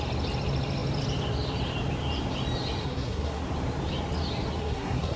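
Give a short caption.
Songbirds chirping and singing, many short chirps repeating throughout, over a steady low background rumble.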